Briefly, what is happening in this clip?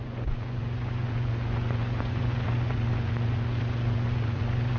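Worn 1930s optical film soundtrack with no dialogue: a steady low hum and crackling hiss.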